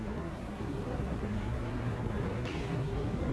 午沙村, Beigan Township - Abandoned waiting room
Sound of the waves, Abandoned waiting room
Zoom H6 XY